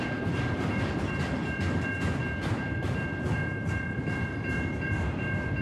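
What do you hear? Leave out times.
Double-stack intermodal well cars rolling past with a steady rumble and wheels clacking over the rail joints. A grade-crossing warning bell rings steadily all the while.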